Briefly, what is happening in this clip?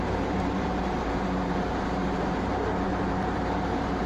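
Light-rail train running along the track, heard from inside the driver's cab: a steady rumble of the running train with a constant hum and a few held tones.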